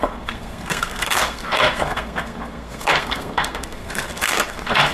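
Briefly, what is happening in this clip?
A deck of oracle cards being shuffled by hand.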